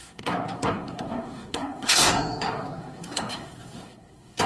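A metal hand tool clicking and knocking against the wood stove's sheet-metal panel at the fan speed control, with one sharp metallic clank and brief ring about two seconds in, and another knock near the end.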